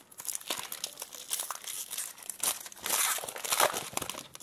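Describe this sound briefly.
A trading-card pack's wrapper being torn open and crumpled.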